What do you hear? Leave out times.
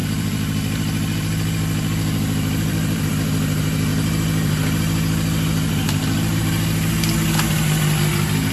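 Yamaha XJ750's air-cooled inline-four engine running steadily.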